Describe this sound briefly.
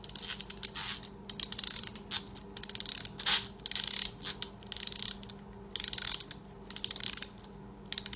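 Eeyore wind-up toy being wound.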